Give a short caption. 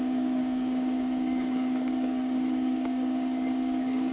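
Steady faint electrical hum: one low tone with a fainter, higher tone above it, unchanging throughout.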